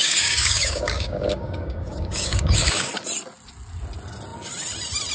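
Small electric RC rock crawler climbing a rock face: its motor and steering servo whine, rising and falling in pitch in short spurts with the throttle, over a low rumble of wind on the microphone.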